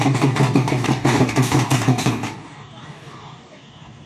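Dhol drums beating fast with crowd voices over them, cutting off about two and a half seconds in and leaving quieter voices.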